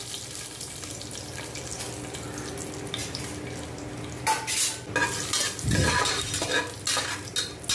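Mixed nuts frying in ghee in a pressure cooker, a steady sizzle. From about four and a half seconds in, a metal slotted spoon scrapes and clatters against the pot as the nuts are stirred.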